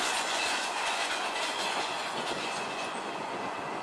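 A long rake of freight hopper wagons rolling past, wheels clacking over the rail joints, the sound slowly fading.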